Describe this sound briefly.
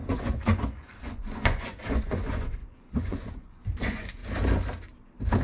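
A stainless-steel mesh sieve being worked down into a polypropylene filter box: a run of irregular scrapes, rubs and knocks of mesh and plastic against plastic as it settles onto its ridge.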